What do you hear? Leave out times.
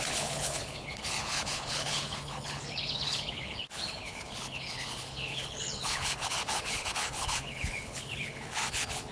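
Outdoor ambience: birds chirping, with quick rapid trills at intervals, over a low steady hum that comes and goes.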